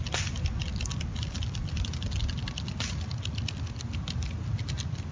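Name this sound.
hornet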